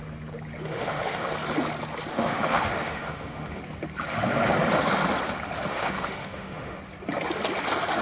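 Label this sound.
waves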